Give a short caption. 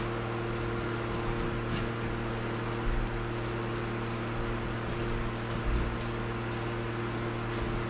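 A steady electrical hum, like a running fan or motor, fills the room. Over it come scattered rustles and clicks of plastic-sheathed NM electrical cable being uncoiled from its roll by hand.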